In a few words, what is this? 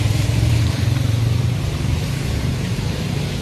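vehicle engine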